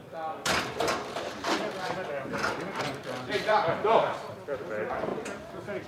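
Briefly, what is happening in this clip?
Indistinct voices of several people talking over one another in a large room.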